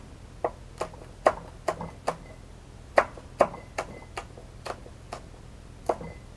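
Chef's knife slicing a green hot pepper into thin rings on a wooden cutting board: about a dozen sharp chops of the blade striking the board, at an uneven pace of about two a second.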